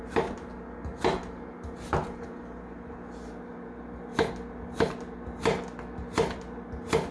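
Kitchen knife chopping a round squash on an end-grain wooden cutting board, about ten separate strokes knocking on the board: three about a second apart, a pause of about two seconds, then seven at a steadier pace of about three every two seconds.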